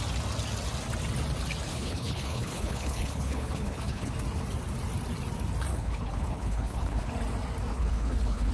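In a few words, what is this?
waterfall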